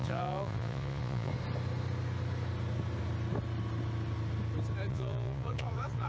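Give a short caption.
Side-by-side UTV engine running steadily under way, heard from the cab.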